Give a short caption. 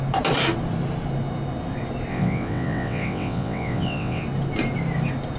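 Small sharp metal clicks of watchmaker's tweezers working the retaining screws of a watch movement in its steel case.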